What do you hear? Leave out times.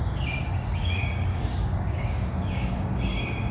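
Outdoor ambience: small birds chirping in short, repeated calls over a steady low background rumble.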